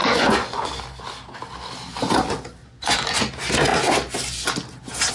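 Cardboard album packaging and paper inserts rustling and sliding against each other in several short bursts, with a soft bump near the end.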